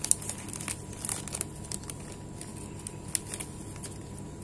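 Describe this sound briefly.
Thin clear plastic bags crinkling as hands handle them and tie curling ribbon around their necks.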